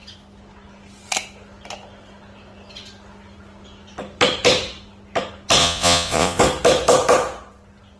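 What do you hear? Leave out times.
Hammer driving nails into wood to fix a saw-guide strip to a board.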